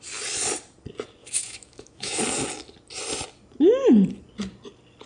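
Instant ramen noodles slurped up in four pulls, the longest near the start and middle, followed about four seconds in by a short hum that rises and falls in pitch.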